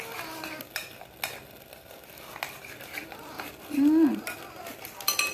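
Metal spoon stirring cake batter in a ceramic bowl, with irregular clinks and scrapes against the bowl. A short vocal sound that rises then falls in pitch comes about three and a half seconds in and is the loudest moment.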